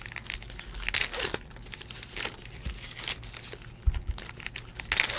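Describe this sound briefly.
Baseball trading cards being handled and sorted into stacks on a table: dry rustling of card stock in quick, irregular strokes, some louder than others.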